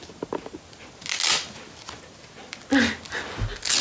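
Soft pumpkin dog costume being handled, with fabric rustling and crinkling in a few short bursts; the loudest come about one and a half seconds in and near the end, with small clicks between.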